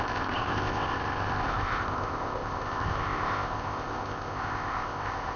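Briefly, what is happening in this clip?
A motor vehicle's engine running steadily, its sound fading gradually as it gets quieter.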